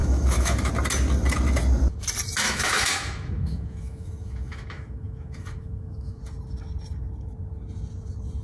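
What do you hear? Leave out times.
Irregular sharp clicks and clinks of small hard objects being handled on a workbench.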